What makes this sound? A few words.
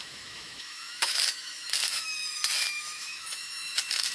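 welding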